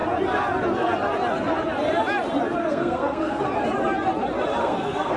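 A crowd of many voices shouting and clamouring over one another during a brawl between two factions at a political meeting.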